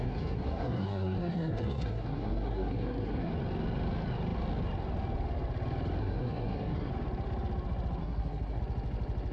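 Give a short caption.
Honda CT125's single-cylinder four-stroke engine running steadily as the bike rides a rough dirt trail, with scattered knocks from bumps.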